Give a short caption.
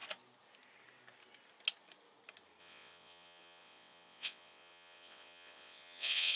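Ratchet head of a long torque wrench clicking as an M14 locking wheel bolt on a motorhome's alloy wheel is wound in. It gives a few single clicks.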